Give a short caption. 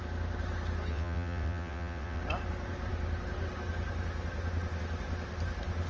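Quad bike (ATV) engine revving up and down as it works through deep mud.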